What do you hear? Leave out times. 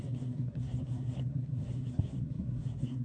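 Graphite pencil scratching on drawing paper in short, irregular strokes as it traces small bumpy curves, over a steady low hum. A single brief thump sounds late on.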